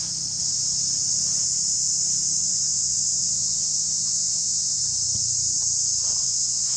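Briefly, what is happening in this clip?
Steady, high-pitched insect chorus, with scattered light rustles and clicks of dry leaves as monkeys shift about on the leaf litter.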